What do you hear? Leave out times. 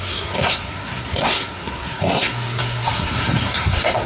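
Muddy water sloshing and splashing in a shallow ditch as it is scooped out with a steel bowl and weeds are pulled from it by hand, with irregular knocks and splashes.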